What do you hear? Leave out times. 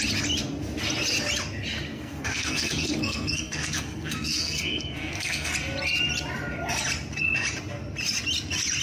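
A 17-day-old lovebird chick giving its begging calls: short high chirps repeated in quick bursts, with brief pauses in between.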